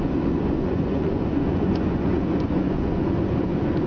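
Steady drone of a car's engine and tyres heard inside the cabin while driving at speed on smooth asphalt.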